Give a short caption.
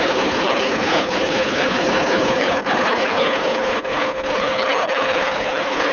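Horizontal flow-wrap (pillow-pack) packing machine running: a steady mechanical whir with a constant tone and a few faint clicks.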